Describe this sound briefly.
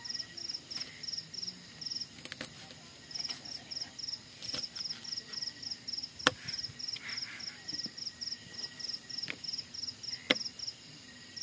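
Kitchen knife slicing chili peppers on a plastic cutting board.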